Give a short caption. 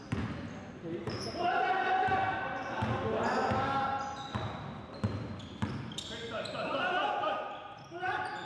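A basketball bouncing on a wooden gym floor during play, with players' voices calling out, echoing in a large indoor sports hall.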